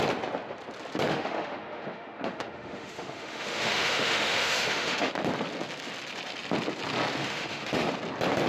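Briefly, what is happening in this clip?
Fireworks going off without pause: a dense run of sharp bangs from bursting rockets and firecrackers, with stretches of crackling in between.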